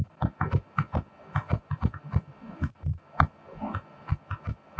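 Stylus tapping and knocking on a touchscreen while handwriting a word: a faint, irregular run of short clicks and dull taps, about four or five a second.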